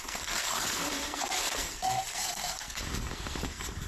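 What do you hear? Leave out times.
Hand-held berry-picking scoop with metal tines combing through bilberry shrubs, making repeated, irregular rustling and brushing strokes of leaves and twigs.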